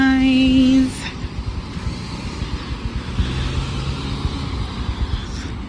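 A voice holds one sung note with a wavering vibrato for about a second, then stops, leaving steady outdoor traffic noise.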